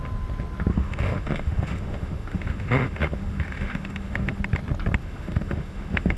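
Outdoor crowd noise from a large gathering moving about, with many scattered short clicks and knocks over a steady low hum.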